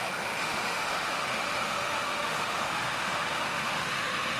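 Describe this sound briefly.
27 hp Kohler V-twin engine of a Peterson swingblade sawmill running steadily with the saw spinning.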